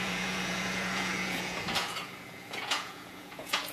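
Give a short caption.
Tjernlund M-4 dryer booster fan running.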